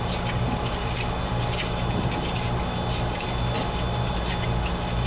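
Nylon trimmer line being wound by hand onto a Husqvarna 223L trimmer-head spool: faint scattered clicks and light rubbing, with a sharper click about a second in, over a low steady hum.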